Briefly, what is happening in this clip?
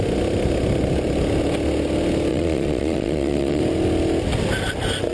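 Racing kart engine heard from on board at race pace.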